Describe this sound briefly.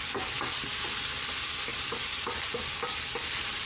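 Sliced vegetables sizzling in hot oil in a wok while being stir-fried with a wooden spatula: a steady sizzle with irregular scrapes and knocks of the spatula against the pan.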